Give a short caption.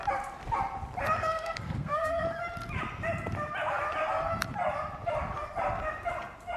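A pack of beagles baying, several voices overlapping in quick repeated bays that start suddenly and keep going. This is the hounds giving tongue while running a rabbit's scent trail.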